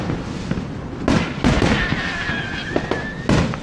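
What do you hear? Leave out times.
Fireworks display.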